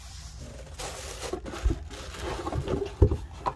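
Handling noise of a cardboard gift box and a tissue-paper-wrapped package: rustling and light knocks, with two dull thumps. The louder thump comes a little after two and a half seconds in, as the package is set down on a marble countertop.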